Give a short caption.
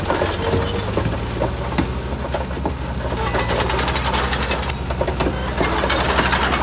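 Heavy diesel construction machinery, bulldozers and dump trucks, running continuously.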